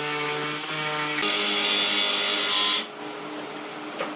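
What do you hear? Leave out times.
A run of short power-tool clips.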